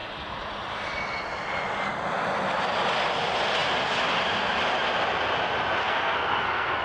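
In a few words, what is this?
jet engine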